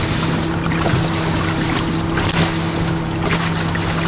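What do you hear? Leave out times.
A small motorboat's engine running steadily at cruising speed, with water splashing and slapping against the hull at irregular moments.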